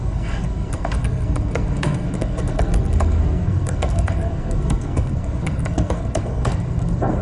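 Typing on a computer keyboard: irregular runs of keystrokes starting about a second in, over a low steady hum.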